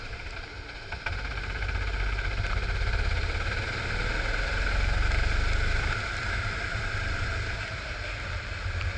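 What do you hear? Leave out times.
A rental kart's engine heard from on board, running continuously, its pitch rising and falling as the driver accelerates and lifts through corners, with strong wind rumble on the microphone.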